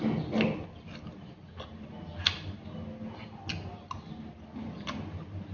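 Metal spoon and fork clicking and scraping against a plate while eating, in a series of irregular sharp clicks, with soft chewing between them.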